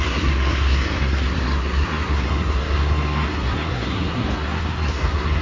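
Steady low rumble of a passenger train pulling out and moving away, with a continuous hiss over it.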